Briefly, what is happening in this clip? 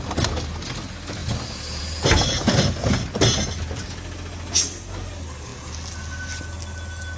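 Garbage truck's Curotto-Can arm tipping and shaking a plastic cart into the front can.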